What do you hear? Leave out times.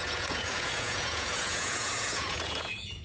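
Remote-control scale pickup truck's electric motor and gearbox whining as it crawls and scrabbles over a plastic ramp and sand.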